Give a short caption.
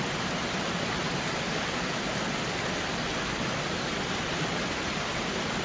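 Waterfall: a steady, even rush of falling water with no change in level.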